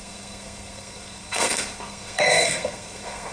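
A sip of red wine slurped with air drawn through it, a short hiss, then a louder sharp knock with a brief ring as the wine glass is set down.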